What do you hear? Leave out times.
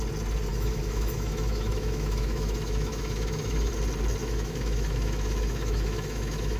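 Diesel engine of an XCMG XR240 rotary drilling rig running steadily, a constant low engine sound, while the rig holds and lowers a reinforcement cage into the bore.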